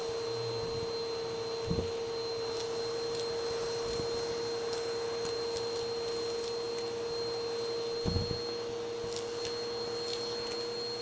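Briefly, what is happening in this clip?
Vacuum cleaner running with a steady whine, its hose and dusting-brush attachment sucking fluffy fake snow and glitter off carpet. A handful of short thumps break in at irregular moments.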